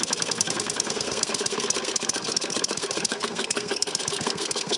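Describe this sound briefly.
Craftsman Eager 1 lawn mower engine, fuelled through a homemade vegetable-oil vapor carburetor, pull-started and running rough in two spells with its speed surging up and down.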